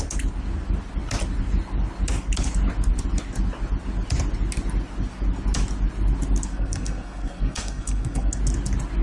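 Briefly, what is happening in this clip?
Computer keyboard typing.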